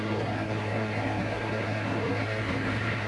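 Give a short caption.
Concrete mixer truck's diesel engine running steadily, turning the drum while concrete is discharged down the chute: a constant low hum with steady higher tones over it.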